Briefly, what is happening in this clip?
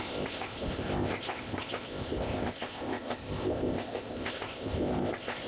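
Freight train tank wagons rolling past close by: a steady rumble of steel wheels on the rails, with the clickety-clack of wheels over rail joints.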